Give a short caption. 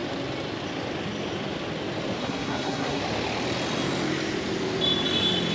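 Dense motorbike and scooter traffic running steadily at close range.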